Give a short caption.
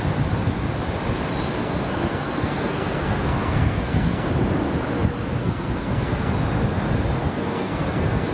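Jet engines of an Airbus A330 airliner on final approach to land.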